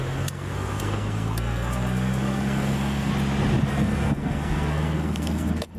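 Car engine heard from inside the cabin as the car drives off, its note rising as it speeds up, then falling back and running steadily. A few sharp clicks sound near the end.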